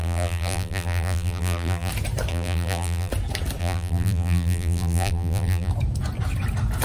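Water sloshing and splashing in a steel bowl as pieces of beef skin are rubbed and rinsed by hand, with irregular wet slaps as the pieces are lifted and dropped.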